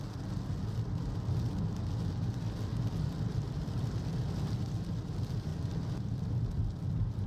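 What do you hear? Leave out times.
Steady rush of heavy rain on a car driving a wet highway, with low tyre and road rumble heard through the windshield.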